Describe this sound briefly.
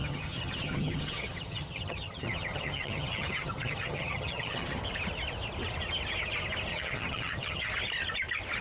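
A flock of young white meat chickens, about five weeks old, peeping and clucking in many overlapping short high calls. The calls come in two long spells.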